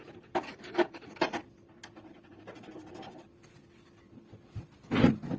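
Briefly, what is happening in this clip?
Irregular scratching, clicks and knocks of hands handling the metal parts and wiring inside an opened gas water heater.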